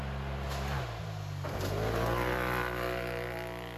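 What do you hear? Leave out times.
Off-road racing UTV engine running hard.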